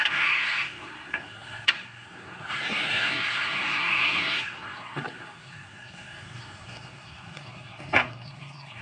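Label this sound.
circular saw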